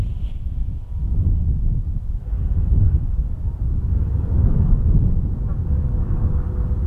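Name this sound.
geese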